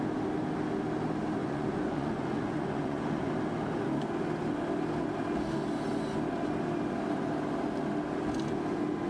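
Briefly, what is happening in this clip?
Vimek 404 T3 compact forestry harvester's engine and hydraulics running steadily while its crane and harvester head work, a constant drone with a steady hum, heard from inside the cab.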